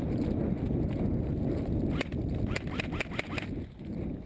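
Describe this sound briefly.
Footsteps walking steadily along a dry dirt-and-grass track, picked up loud and close by a body-worn camera.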